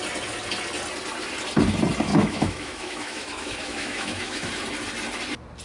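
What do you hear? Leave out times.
Hot water pouring from an electric kettle into a mug with a steady rush.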